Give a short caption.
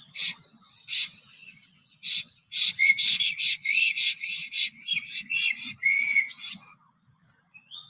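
Black stork singing on its nest: a few separate calls.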